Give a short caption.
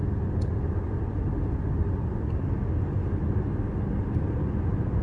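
Steady low rumble of outdoor background noise with no distinct events, only a few faint clicks.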